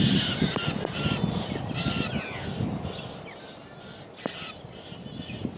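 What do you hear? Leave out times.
Galahs giving harsh, screechy calls in short bouts over a low rumble, with three sharp clicks.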